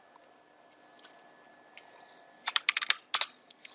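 Computer keyboard and mouse clicking: a few scattered single clicks, then a quick run of several clicks about three seconds in.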